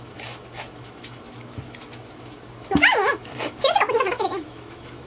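Dog whining in short high-pitched yelps, two quick bouts about three and four seconds in.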